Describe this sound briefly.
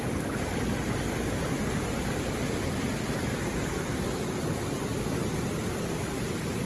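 Creek water rushing over rocks, a steady noise.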